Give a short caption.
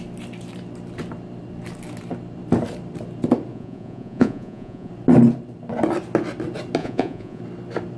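Kitchen knife slicing through a red onion onto a wooden cutting board.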